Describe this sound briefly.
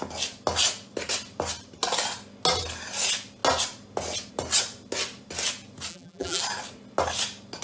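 A metal fork stirring dry flour in a stainless steel bowl.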